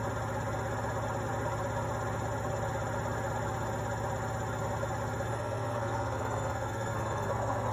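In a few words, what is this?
washing machine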